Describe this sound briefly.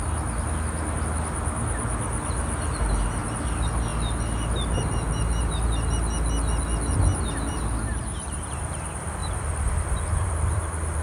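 A steady high-pitched insect trill, with a low rumble underneath.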